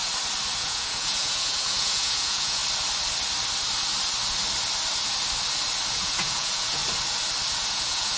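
Raw chicken strips and mushrooms sizzling in butter in a hot frying pan: a steady frying hiss as the chicken starts to brown.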